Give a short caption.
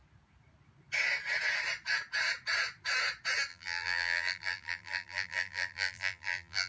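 Junglefowl cackling.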